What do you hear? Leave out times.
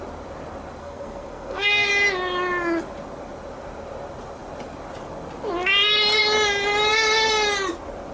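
Siamese kitten meowing.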